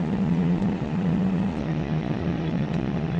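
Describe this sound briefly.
Airbus A320's jet engines and rolling wheels heard from inside the cabin while taxiing: a steady loud drone over a rumbling noise.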